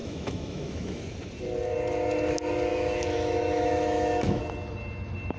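Freight train passing a grade crossing with a steady low rumble; about one and a half seconds in, a diesel locomotive's air horn sounds one long chord-like blast of about three seconds that stops abruptly with a sharp knock.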